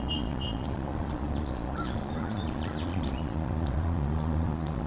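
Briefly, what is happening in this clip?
Birds calling and chirping in short, high, scattered notes, some in quick repeated runs, over a steady low background rumble.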